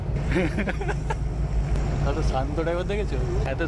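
Steady low rumble of a Tata bus's diesel engine and road noise, heard from inside the driver's cab while driving, with people talking over it.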